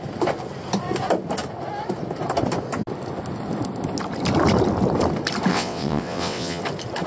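Water slapping and lapping against the hull of a small fishing boat, with wind on the microphone and scattered knocks and clicks on board; the water noise grows louder for a second or so about four seconds in.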